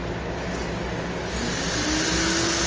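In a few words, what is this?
electric motor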